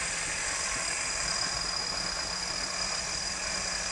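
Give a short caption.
Off-road 4x4's engine running steadily at low revs, close to idle, with a steady high hiss over it.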